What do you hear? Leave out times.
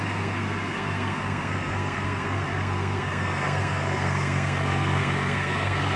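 Sonalika tractor's diesel engine running steadily, hitched to a trailer full of soil.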